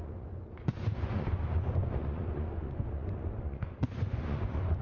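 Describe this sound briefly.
Daytime fireworks shells bursting overhead in a dense, unbroken run of booms and bangs.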